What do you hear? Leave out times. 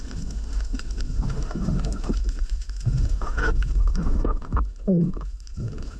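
Underwater sound heard through an action camera's housing: a constant low rumble of water movement with many scattered clicks and knocks, a few of them louder.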